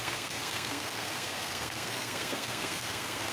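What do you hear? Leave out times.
Steady light rain pattering, with scattered single drops ticking louder now and then.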